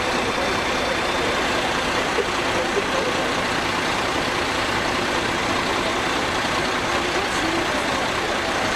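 Aerial ladder fire truck's engine running steadily to drive the ladder as the basket is moved up to a window.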